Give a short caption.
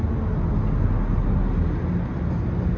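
Steady engine and road rumble of a city bus in motion, heard from inside, with surrounding street traffic.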